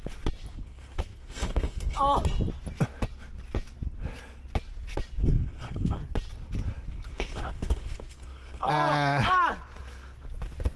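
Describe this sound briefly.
Irregular thumps of people bouncing barefoot on a trampoline mat and hitting a large inflatable ball back and forth.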